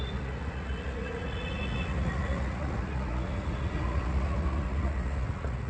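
Auto-rickshaw engine running steadily in slow city traffic, heard from the passenger seat, with the hum of surrounding traffic.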